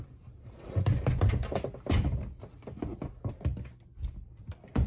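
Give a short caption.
Handling noise from a plastic box fan housing (Lasko Power Plus B20540): irregular thunks, clicks and rubbing as it is held, turned over and shifted.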